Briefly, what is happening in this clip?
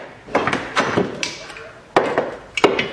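Steel front lower control arm of a car being worked loose and pulled off by hand.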